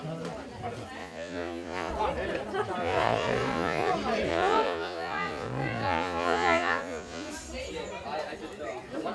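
Several people chatting at once, overlapping voices with no single clear speaker.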